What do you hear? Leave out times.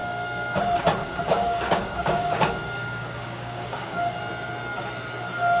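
Power hammer running with a steady hum, its dies striking hot H13 tool steel in irregular blows as the billet is planished and drawn out.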